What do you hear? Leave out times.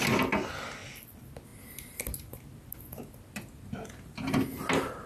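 Irregular clicks, knocks and rustling of hands working a graphics card and its power cables inside a PC case, plastic and metal parts tapping together.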